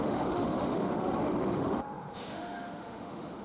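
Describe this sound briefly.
A train running on the rails.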